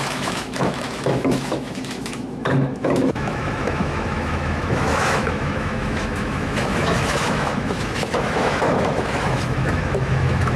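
Knocks, thuds and scrapes of plastic storage bins being set down and slid into a pickup truck's bed, a handful of separate bumps spread across several seconds. A low steady hum comes in near the end.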